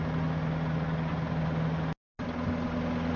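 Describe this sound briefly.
Yanmar four-cylinder diesel engine of a Komatsu PC40MRX compact excavator running steadily at an even pitch while the boom and bucket are worked.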